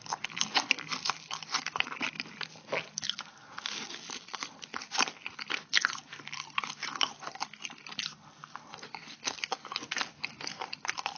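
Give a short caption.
A person biting into and chewing a soft bun filled with corn-flavoured whipped cream, close to the microphone.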